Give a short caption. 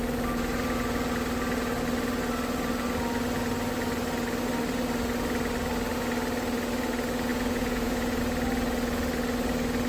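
A motor running steadily with a constant, unchanging hum.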